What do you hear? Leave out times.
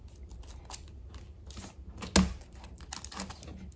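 Soft rustling of paper banknotes and crinkling of a clear vinyl cash envelope as bills are handled and slipped into it.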